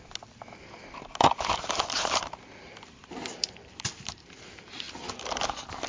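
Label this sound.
wire handling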